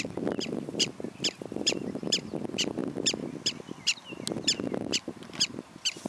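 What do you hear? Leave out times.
Black-tailed prairie dog barking.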